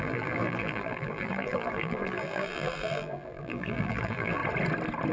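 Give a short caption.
Scuba diver's regulator breathing underwater.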